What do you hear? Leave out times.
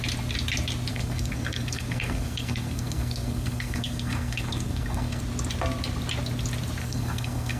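Fish cakes shallow-frying in about half an inch of hot oil in a skillet.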